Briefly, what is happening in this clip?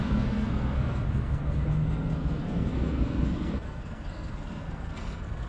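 Car and traffic noise.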